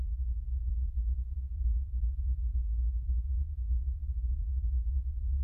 Olancha, CA, USA - Telephone Pole with Aeolian Phenomena
Metabolic Studio Sonic Division Archives:
Headphones required. Telephone pole vibrating its fundamental frequency in aeolian fashion from wind blowing across lake. Very low frequency. Recorded with contact mic attached directly to telephone pole.